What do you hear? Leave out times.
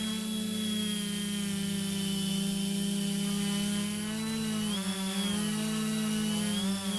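FPV aircraft's motors and propellers humming, heard from the camera on board.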